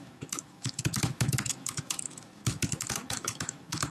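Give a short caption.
Typing on a computer keyboard: a quick, irregular run of keystrokes entering a line of Python code.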